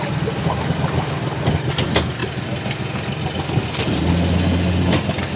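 Outboard motor of a small fishing boat running slowly at low revs: a steady low hum that swells briefly about four seconds in, with a few light knocks.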